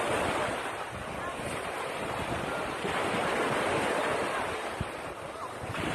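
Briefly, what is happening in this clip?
Small waves breaking and washing up the shore.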